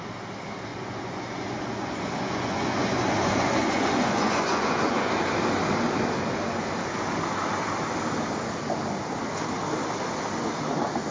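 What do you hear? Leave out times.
East Midlands Trains HST (InterCity 125) with a Paxman VP185 diesel power car, running slowly past a platform.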